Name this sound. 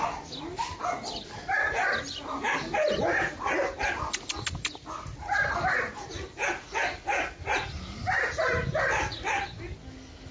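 dog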